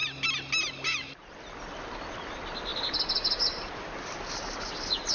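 Birds calling in quick, evenly repeated chirps over a low steady hum. About a second in, this gives way to a steady rushing noise with high bird calls and short gliding cries in it, once around the middle and again near the end.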